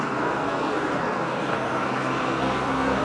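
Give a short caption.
Steady vehicle noise outdoors: an even rush with a faint low hum underneath, holding level throughout.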